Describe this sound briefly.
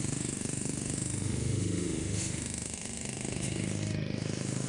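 Motorcycle engine running with a fast, rough pulse, its pitch dipping and rising as the bike rides along a gravel road.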